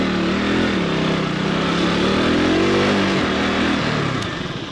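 Motorcycle engine revving up and down while riding, its pitch climbing and falling several times, then easing off and fading in the last second or so. A steady rush of wind noise runs over it.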